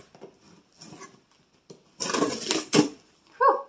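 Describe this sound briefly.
A knife scraping and slicing through packing tape on a cardboard box, with small ticks and scrapes.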